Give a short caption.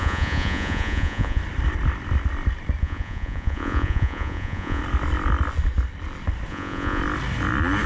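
KTM 250 SX-F single-cylinder four-stroke motocross bike engine revving up and down hard under racing throttle, with heavy wind buffeting on the microphone.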